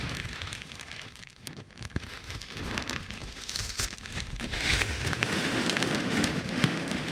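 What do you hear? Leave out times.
Plastic bubble wrap rubbed and crinkled against the microphone, a continuous crackling rustle of many small clicks that eases off in short lulls.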